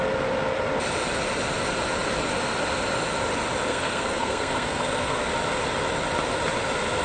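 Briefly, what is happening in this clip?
TIG welding arc on stainless-steel tubing: a steady hissing buzz with a humming tone.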